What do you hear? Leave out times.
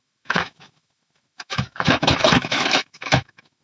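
An owl tearing and rustling paper.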